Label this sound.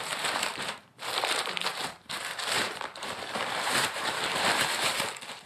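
plastic bag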